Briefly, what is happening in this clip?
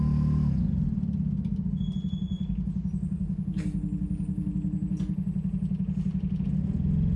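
Single-deck bus's rear-mounted diesel engine heard from inside the cabin, running loud and steady, likened to a motorbike.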